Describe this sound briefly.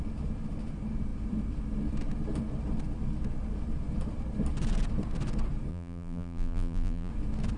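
Steady low rumble of an East Coast InterCity 225 express coach running at speed, heard from inside the passenger saloon.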